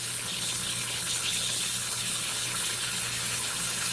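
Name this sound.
frying meat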